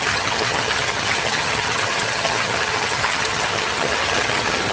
Paper Dome 紙教堂, Nantou County - Stream
Water sound
Zoom H2n MS+XY
Puli Township, 桃米巷52-12號, 24 March, 07:39